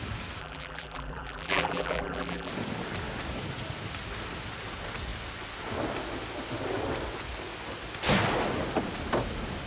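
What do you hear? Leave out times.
Heavy rain pouring steadily, with several thunderclaps.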